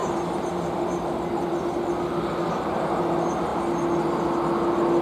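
Jet airliner engines running at low taxi power: a steady rushing noise with a low steady hum that grows a little stronger in the second half.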